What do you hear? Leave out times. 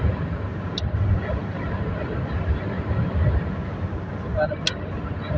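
Steady low rumble of road and engine noise heard inside a car moving at highway speed.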